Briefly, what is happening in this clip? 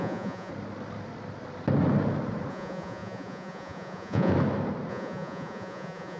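Aerial firework shells bursting: seven sharp bangs at uneven intervals.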